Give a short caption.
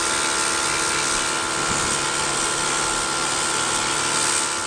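Pressure washer running steadily, its jet hissing against the skin of a hanging hog carcass as it washes it down.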